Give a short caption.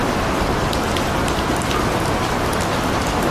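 Steady gentle rain falling: an even hiss with scattered close drops ticking now and then.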